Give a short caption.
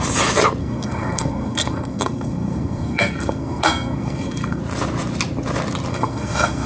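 Close-miked chewing and mouth sounds of someone eating chicken alfredo spaghetti, quiet and wet, over a steady low hum.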